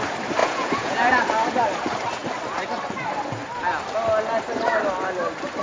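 Indistinct chatter of several people talking over one another, over a steady hiss.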